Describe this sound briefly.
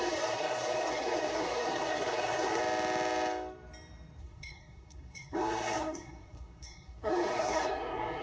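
Norfolk Southern freight locomotive's air horn sounding for a grade crossing.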